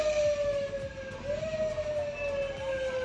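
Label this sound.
siren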